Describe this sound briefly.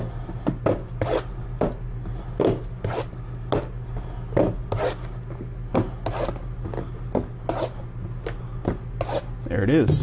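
Shrink-wrapped cardboard trading-card boxes being handled on a table: a string of irregular sharp taps and knocks as boxes are set down and shifted, with rubbing and scraping between them.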